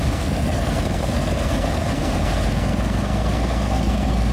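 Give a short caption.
Radial engine of a Boeing Stearman biplane idling on the ground with its propeller turning.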